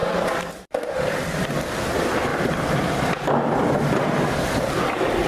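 Skateboard wheels rolling on a concrete floor, with a sharp clack of the board right at the start and a louder clack about three seconds in as the skater jumps the board onto a wooden pallet; the sound cuts out briefly about half a second in.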